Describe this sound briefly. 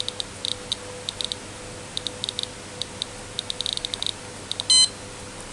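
Handheld EB-13 ion tester clicking irregularly as it counts negative ions given off by ion balls, each click a detection.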